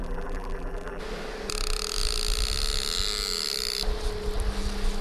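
Boat engine running steadily with a low rumble underneath. About two seconds in, a loud high-pitched hiss starts abruptly and cuts off just as suddenly about two seconds later.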